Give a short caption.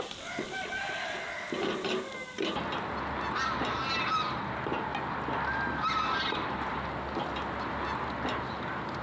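Irregular sharp clicks and knocks of cooking utensils being handled and stirred.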